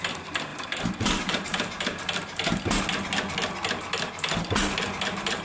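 Bluffton Ideal 3/4 hp hit-and-miss engine with 10-inch flywheels running: three firing thumps spaced almost two seconds apart, the engine coasting on its flywheels between them, with a fast clatter from the moving parts.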